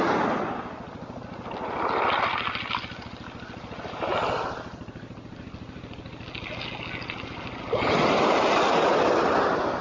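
Small waves washing onto a pebble beach, coming in several swells a couple of seconds apart, the biggest about seven and a half seconds in.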